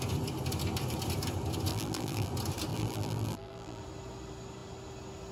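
Haas CNC lathe cutting a thread into a spinning metal part: a loud, gritty cutting noise with rapid ticking over the spindle's rumble. About three and a half seconds in the cutting noise stops abruptly, and the spindle runs on with a quieter, steady hum.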